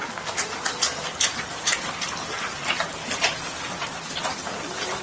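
A litter of black puppies eating together from one dish: an irregular patter of small clicks and smacks from their mouths at the food, several a second.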